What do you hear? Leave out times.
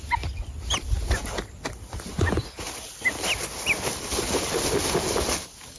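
Young helmeted guineafowl giving short, high chirps, about a dozen scattered through, faint.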